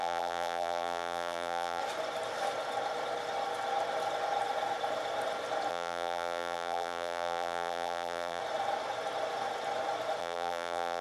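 Vertical milling machine's end mill cutting along a metal bar under flood coolant: a steady machining tone from the spindle and cut, with coolant pouring and splashing.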